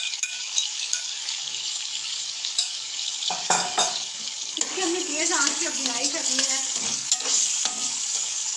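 Grated carrot and apple sizzling in hot ghee in a steel kadai over a high flame, stirred and scraped with a metal spatula. The sizzle is steady, and the stirring and scraping get louder about three seconds in.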